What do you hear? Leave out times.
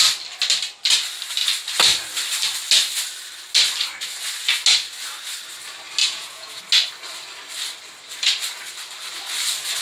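A Doberman chewing and tearing at a toy.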